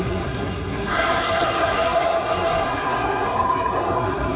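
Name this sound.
train horn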